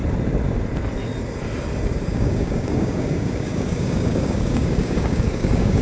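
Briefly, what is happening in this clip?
Wind rushing and buffeting over a helmet-mounted phone microphone on a KTM RC 200 motorcycle moving at highway speed, with the bike's engine running underneath.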